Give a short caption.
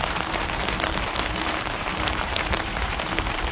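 Steady pattering hiss of falling water on a surface, even and unbroken, with a faint steady hum underneath.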